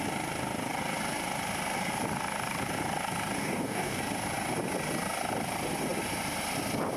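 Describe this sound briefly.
Airbus H145 twin-turbine helicopter lifting off and climbing away, its rotor and turbines running steadily under some wind on the microphone.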